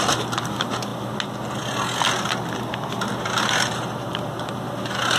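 Small electric motor and plastic gearbox of a cheap 1/24-scale New Bright RC pickup truck whirring as it drives on carpet, rising and falling in a few surges, with scattered light clicks.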